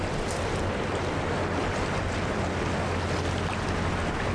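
Wind buffeting the microphone over a steady low drone and the wash of water from a large LNG-powered container ship passing close by.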